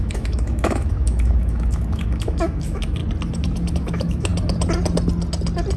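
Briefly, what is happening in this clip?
Baby macaques making small squeaks.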